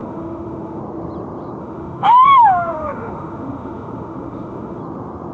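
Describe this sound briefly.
Golden jackal howling.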